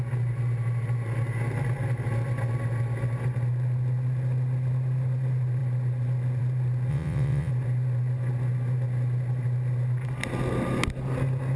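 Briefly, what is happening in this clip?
Steady low drone of a towing wake boat's engine under the rush of water.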